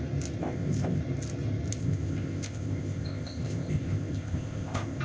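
Kitchen scissors snipping a chili pepper, a series of short sharp clicks about every half second, over a steady low hum.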